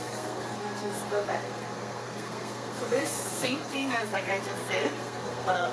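A steady low hum, like a fan or air conditioner in a small room, runs under a woman's voice speaking in short, soft phrases from about a second in.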